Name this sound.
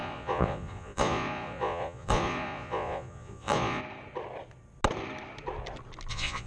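pistol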